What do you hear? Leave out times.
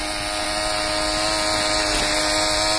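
LEGO Technic M-motor driving the truck's drivetrain, with its gears and driveshaft spinning.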